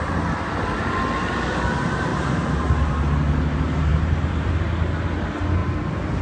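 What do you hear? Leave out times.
City traffic at an intersection: cars and an articulated city bus driving past, engines and tyre noise.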